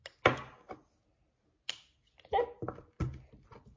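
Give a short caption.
Handling noises from a small plastic bottle being worked in the hands: scattered clicks and knocks.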